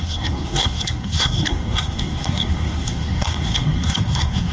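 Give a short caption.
Kitchen knife cutting fresh ginger into thin strips on a wooden cutting board.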